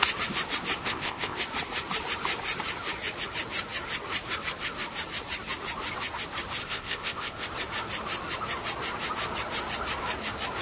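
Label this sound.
cicada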